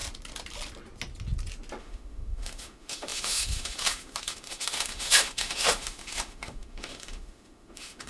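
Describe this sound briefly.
Crinkling and rustling of trading-card pack wrappers as packs of 2021 Panini Contenders basketball cards are torn open and the cards handled, in repeated short bursts.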